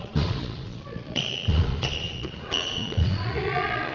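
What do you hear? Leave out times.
Indoor volleyball play in a gym: several sharp smacks of hands and arms hitting the ball, short high squeaks of sneakers on the wooden floor, and players calling out, all echoing in the hall.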